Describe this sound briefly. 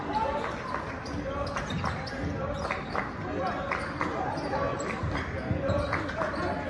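Basketball dribbled and bouncing on a hardwood gym floor during play, a string of sharp bounces that echo in the hall, over the steady chatter of spectators and players.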